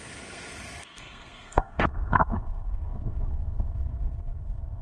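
Camera microphone plunged under creek water. Just after a second in, the outdoor sound turns muffled. Several sharp knocks and splashes follow near two seconds in, then a louder, muffled underwater rumble of water stirred by a hand and a released crappie, with occasional clicks.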